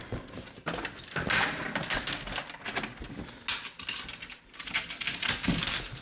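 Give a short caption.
A door being locked in a hurry.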